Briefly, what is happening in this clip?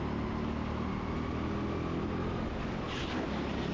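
Onboard sound of a racing go-kart driven at pace around a track: a continuous motor note whose pitch rises and falls as the kart accelerates out of corners and lifts into them.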